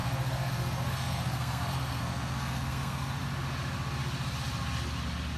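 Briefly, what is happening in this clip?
F59PHI diesel locomotive's EMD two-stroke V12 engine running with a steady low drone as the train pulls away, fading slightly.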